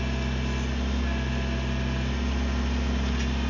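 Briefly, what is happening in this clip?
Kubota BX23S compact tractor's three-cylinder diesel engine running steadily while its backhoe digs.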